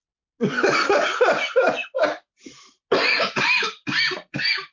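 A man's coughing fit: a long first cough about half a second in, then a string of shorter coughs.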